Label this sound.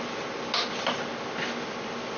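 seasoning shaker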